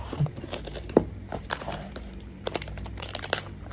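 Scattered rustling and short clicks of a shoe-cleaning wet wipe being rubbed over a sneaker, and the shoe being handled and set down, with a sharper click about a second in.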